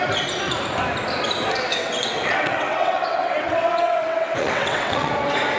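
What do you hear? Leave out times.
Live game sound in a gym: a basketball bouncing on a hardwood court, with repeated short knocks through the whole stretch, over indistinct voices of players and spectators echoing in the hall.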